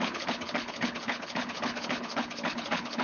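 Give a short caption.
1938 R.A. Lister diesel engine-generator running with a steady, rapid rhythmic beat.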